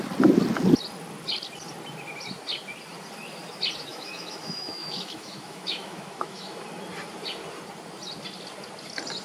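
Meadow ambience with scattered short, high chirps. Wind buffets the microphone in the first second, and the sound cuts off suddenly near the end.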